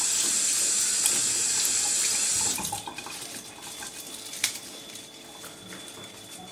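Kitchen tap running, a steady splashing hiss of water, likely over leaves being rinsed, shut off about two and a half seconds in. A single sharp click follows about four seconds in.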